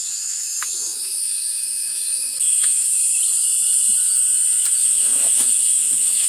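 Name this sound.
insects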